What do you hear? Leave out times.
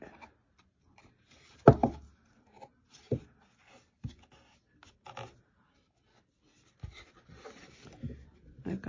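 Scissors trimming excess paper from a paper-covered cardboard box, with scattered snips, paper rustles and light knocks as the box and scissors are handled and set down.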